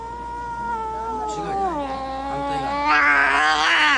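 Ragamuffin cat yowling in protest while held down on its back: one long, low, drawn-out call that drops in pitch about halfway, then swells much louder and harsher in the last second.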